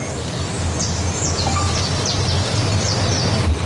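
Birds chirping outdoors, many short high calls that fall in pitch, over a steady background noise with a low hum.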